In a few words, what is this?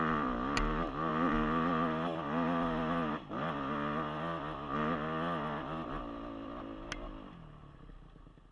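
motorcycle engine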